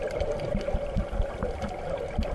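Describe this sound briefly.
Underwater ambience: a steady, muffled rush of water with a constant drone beneath it, scattered sharp clicks, and irregular low knocks of water moving against the microphone.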